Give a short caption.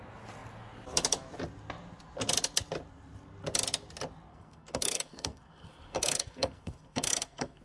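Socket ratchet on an extension clicking in short back-and-forth strokes as a new tailgate strut bolt is turned.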